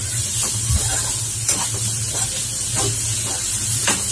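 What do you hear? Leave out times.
A steel spoon stirs and scrapes grated coconut and melting jaggery in a steel pan.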